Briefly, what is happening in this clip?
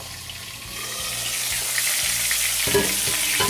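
Dried split milkfish (daing na bangus) frying in hot oil in a pan: a steady, spattering sizzle.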